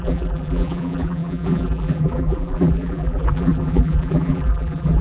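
Wind buffeting the microphone aboard a small fishing boat: a steady low rumble with scattered small knocks.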